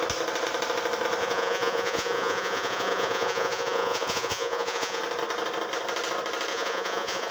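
Yamaha RXZ single-cylinder two-stroke engine running steadily through a D2S Pro Race 'senapang' straight-style expansion exhaust pipe, the note holding a little stronger in the middle and easing slightly near the end.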